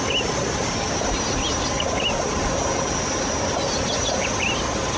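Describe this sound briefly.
Insect ambience: a steady high-pitched insect drone.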